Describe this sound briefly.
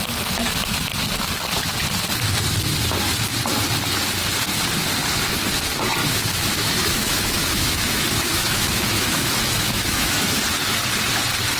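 Pork belly, bean sprouts and gochujang seasoning sizzling steadily on a hot cast-iron cauldron-lid griddle, while a wooden spatula stirs and scrapes the food across the iron.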